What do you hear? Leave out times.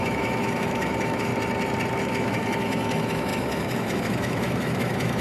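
Bulgarian-built metal lathe turning a heat-treated metal workpiece with a carbide-insert tool: steady machine running and cutting noise, with a constant whine over it.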